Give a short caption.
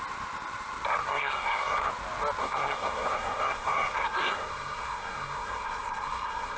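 Indistinct voices inside a car cabin, over a steady electrical hum.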